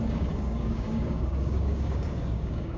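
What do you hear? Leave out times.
On-board sound of a NABI Metro 45C CNG transit bus under way: a steady low drone from its Cummins Westport L9N engine and drivetrain, mixed with road noise.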